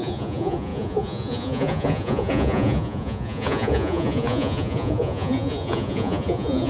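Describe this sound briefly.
Pigeons cooing in low, wavering murmurs.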